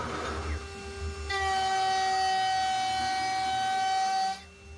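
A 16 mm two-flute BAP300R milling cutter with PCD inserts, on a rebuilt 6040 CNC router, milling aluminium: a rough cutting noise, then about a second and a half in a steady high-pitched ringing tone with overtones takes over for about three seconds and stops abruptly, leaving it much quieter near the end.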